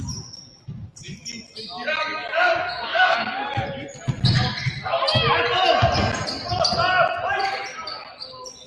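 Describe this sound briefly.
A basketball dribbled on a hardwood gym floor, a run of short bounces, with voices calling out in the echoing gym.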